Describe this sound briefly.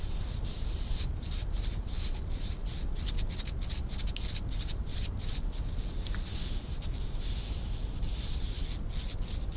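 Hands and long fingernails scratching and rubbing close to the microphone: runs of quick, crisp scratching strokes.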